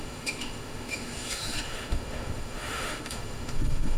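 Small servo motors on an RC crawler being worked from the transmitter: a few sharp clicks, then a brief rising whine about one and a half seconds in, over a faint steady hum.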